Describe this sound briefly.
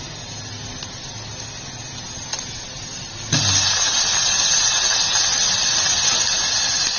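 Oil sizzling as sliced onions fry in a stainless-steel pressure cooker, with a wooden spatula scraping and clicking against the pan.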